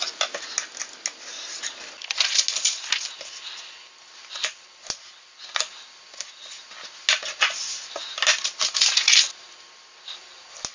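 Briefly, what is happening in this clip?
Paper printouts being torn along a steel ruler and strips of blue masking tape ripped off the roll and pressed onto the paper, in short irregular tearing and rustling bursts with pauses between them.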